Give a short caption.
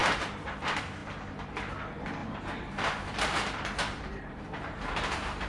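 Masking paper crinkling and rustling as it is handled.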